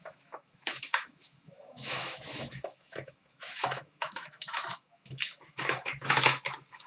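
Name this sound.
wrapper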